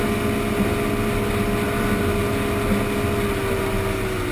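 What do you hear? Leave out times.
A 16-foot Sea Ray center console's 175 hp motor running steadily at speed, under the constant rush of spray and water along the hull.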